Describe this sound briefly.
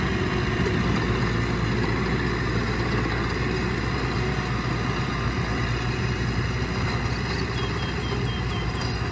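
Tractor engine running steadily as it pulls a disc plough through dry soil.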